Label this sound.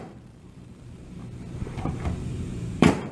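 nail gun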